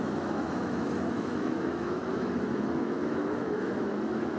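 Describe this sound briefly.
A pack of BriSCA F1 stock cars racing, their V8 engines running together and rising and falling in pitch over and over as the cars go through the bends.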